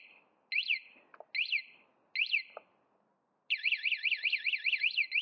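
The MOTAX Grizlik-7 ATV's key-fob alarm siren blaring. It gives separate falling-and-rising chirps a little under a second apart, then switches about two-thirds of the way through to a fast continuous warble of about six cycles a second.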